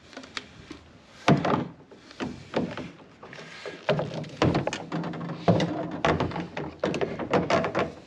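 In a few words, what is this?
PVC pipe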